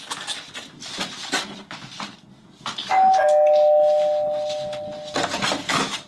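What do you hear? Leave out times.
Light clicks and taps of thin wooden model pieces being handled and fitted together.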